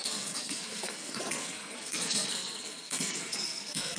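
Basketball game play on an indoor court: irregular ball bounces and footfalls, with short high sneaker squeaks about two seconds in and again near the end.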